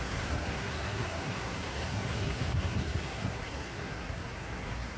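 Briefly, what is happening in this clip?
Wind noise on the microphone outdoors.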